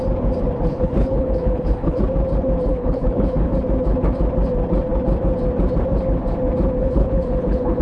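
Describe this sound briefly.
An engine running steadily with a fast, even beat.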